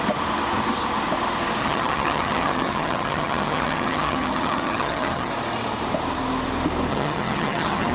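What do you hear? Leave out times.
Two-car Class 170 Turbostar diesel multiple unit passing close by, its underfloor diesel engines running and its wheels rolling on the rails, with a few sharp clicks.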